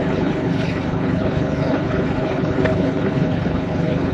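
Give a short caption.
LPG forklift engine running steadily.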